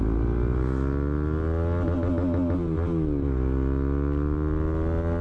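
Bajaj Pulsar NS200's single-cylinder engine through a full-system Akrapovič exhaust with the dB killer removed, accelerating under way. The engine note climbs, wavers about two seconds in, dips about three and a half seconds in, then climbs again.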